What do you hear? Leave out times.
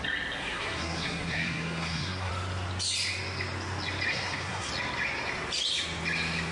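Birds chirping again and again, over a low hum that comes and goes, with a few brief knocks.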